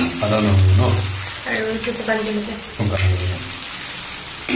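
Sliced onions and dried red chillies sizzling in oil in a stainless steel pan, stirred with a metal spoon that scrapes the pan and knocks against it a few times.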